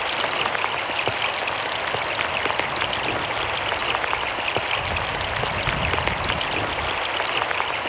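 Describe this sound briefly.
Steady rain pattering, an even hiss of many small drops falling.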